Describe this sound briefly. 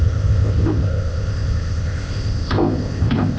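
John Deere 210G excavator's diesel engine running steadily.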